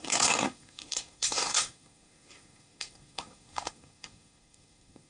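Small handling sounds of a makeup palette and brush: a brief rustle and scrape, then four quick light clicks less than half a second apart.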